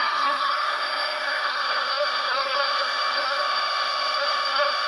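CNC router spindle running steadily at high speed while its small engraving bit cuts a logo into a flat sheet: a whine of several steady tones over a hiss, with a higher tone joining about a second in.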